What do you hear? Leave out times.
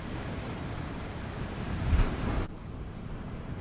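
Ocean surf breaking on the beach, with wind buffeting the microphone.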